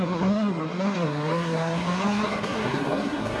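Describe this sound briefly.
Rally cars passing one after another at full throttle, engines revving hard with the pitch climbing through each gear and dropping sharply at the shifts. There are a few sharp cracks along the way.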